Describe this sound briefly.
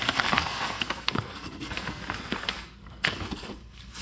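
Brown kraft packing paper crinkling and rustling as it is pulled out of a cardboard shipping box.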